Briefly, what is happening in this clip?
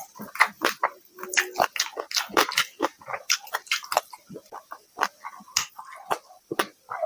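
Close-miked eating sounds: chewing with frequent wet lip smacks and mouth clicks, irregular and continuous, as a mouthful of rice and curry eaten by hand is chewed.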